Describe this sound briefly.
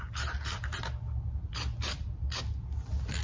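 Aerosol can of light oak toner being shaken.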